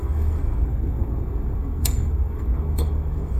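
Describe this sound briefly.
Light metallic clicks and taps of a small tri-point screwdriver and tweezers working the screws and metal battery-connector shield inside an iPhone 15. The clicks come singly.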